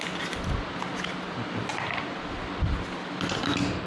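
Scattered light clicks, taps and rustles of parts being handled on a table, with a few soft thumps as foam-padded carbon-tube landing gear legs are set down on a cutting mat, most of them in the second half.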